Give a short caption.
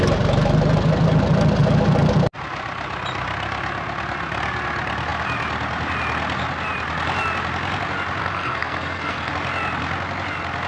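Tractor engine running steadily.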